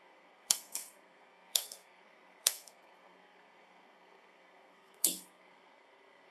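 Plastic cable tie tails snipped off: sharp cutting clicks in three groups about a second apart. About four and a half seconds in, a disposable lighter is struck once and lights.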